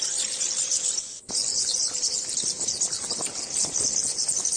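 Bats squeaking in a dense, high-pitched chatter, with a steady run of tiny clicks above it. The chatter breaks off for a moment about one and a half seconds in.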